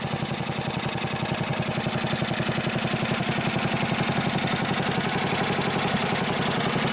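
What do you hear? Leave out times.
Briggs & Stratton 11 hp single-cylinder four-stroke snowblower engine, warm, running steadily and smoothly through a makeshift muffler.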